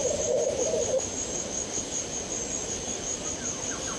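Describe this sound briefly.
Tropical forest ambience: a steady, high, pulsing insect chorus throughout.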